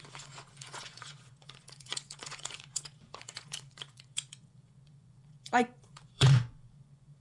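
Plastic mascara tubes clicking and clattering against each other as a big handful is gathered up, a run of light scattered clicks. About six seconds in comes one short, loud burst.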